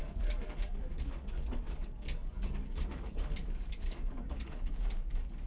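Heidelberg Bergbahn funicular car running on its rails, heard from inside the car: a steady low rumble with frequent short clicks and knocks from the wheels on the track.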